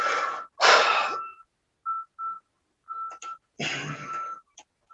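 Breath noise on a microphone: two loud breaths in the first second and a half and a weaker one about four seconds in, with a few faint clicks between. A steady high whistle-like tone rides on each sound.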